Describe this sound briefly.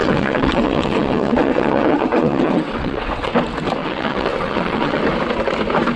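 Fezzari Wasatch Peak hardtail mountain bike rolling down loose, rocky singletrack: tyres crunching over rock and gravel.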